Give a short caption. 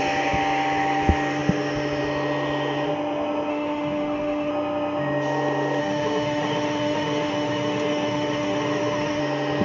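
Tormach PCNC 1100 CNC mill running a cut, with a steady spindle and motor hum over the hiss of the tool cutting metal.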